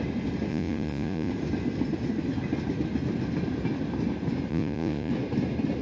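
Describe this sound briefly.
Freight train of open-top gondola wagons rolling past at speed: a steady rumble of wheels on rail with the clickety-clack of wheelsets passing over rail joints.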